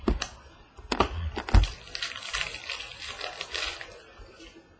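Trading cards being handled by hand: a few sharp taps and clicks in the first two seconds, then about two and a half seconds of crinkly, papery rustling.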